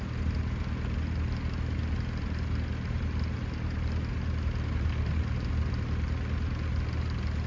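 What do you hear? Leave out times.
Vintage tractor engine idling steadily.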